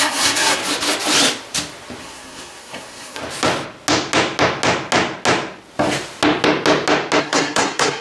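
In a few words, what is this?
hammer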